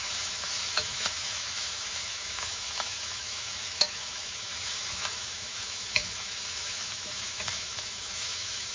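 Shredded napa cabbage sizzling in a hot wok as a wooden spatula stirs and tosses it, with now and then a sharp tap of the spatula against the wok.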